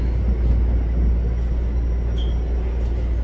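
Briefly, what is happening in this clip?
Toronto subway train in motion: a steady low rumble with rail noise, unbroken throughout.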